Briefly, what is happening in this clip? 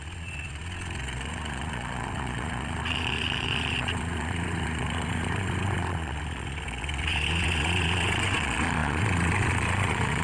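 The 100 hp six-cylinder GM Corvair engine and pusher propeller of a Dominator gyroplane, running steadily as it taxis back and forth. The pitch swells and dips several times as the machine passes, and it is loudest when closest. The engine runs smoothly, "like a sewing machine" in the owner's words.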